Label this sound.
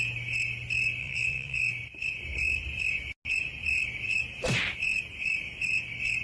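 insect chirping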